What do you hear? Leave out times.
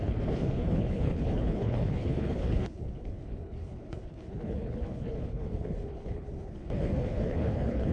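Wind buffeting and rushing over an action camera's microphone while riding a mountain bike, with the rolling noise of the bike; the noise stops and starts abruptly several times at cuts between clips.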